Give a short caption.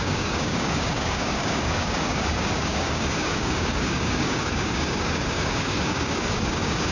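Waterfall rushing: a steady, dense wash of falling water, starting abruptly.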